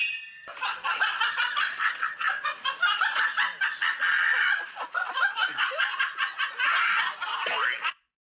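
High-pitched, choppy laughter that cuts off suddenly near the end.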